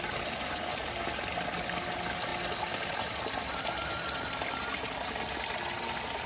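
Water running and trickling steadily: a continuous pouring sound.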